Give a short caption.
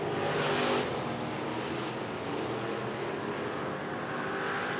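Several dirt-track street stock race cars running laps together, their engines rising and falling in pitch as they pass the microphone again and again.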